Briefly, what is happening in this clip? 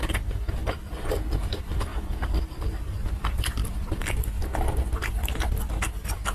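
Close-miked chewing: a mouthful of raw leafy greens crunched and chewed, with a dense, irregular run of wet mouth clicks and smacks. A steady low hum lies underneath.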